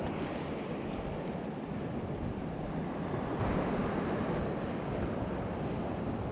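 Wind buffeting an action camera's microphone over small waves washing onto a sandy shore: a steady rushing noise, a little louder about three seconds in.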